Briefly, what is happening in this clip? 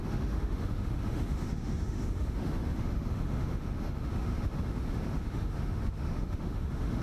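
Motorcycle at motorway speed: steady wind rush on the microphone mixed with engine and tyre noise.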